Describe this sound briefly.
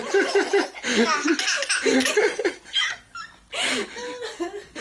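Baby laughing.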